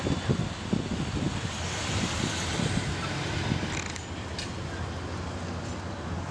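Street traffic going by, with a vehicle passing close that swells and fades about two to three seconds in. Scattered low thumps run under it, and there are a couple of sharp clicks a little past the middle.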